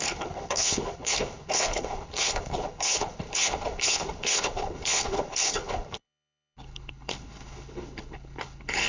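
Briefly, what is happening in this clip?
Socket ratchet wrench clicking as a crash bar bolt is run in.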